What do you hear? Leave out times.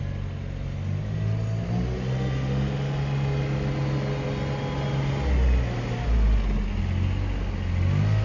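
Thwaites Mach 201 one-tonne mini dumper's diesel engine running as the machine is driven.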